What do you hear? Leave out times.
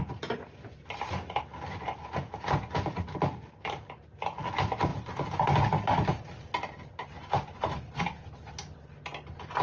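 A metal pick scraping and prying old, oven-softened glue out of the lens channel of a Mercedes G63's plastic headlight housing: a run of irregular scratches, clicks and small knocks, loudest a little past the two-thirds mark, over a faint steady hum.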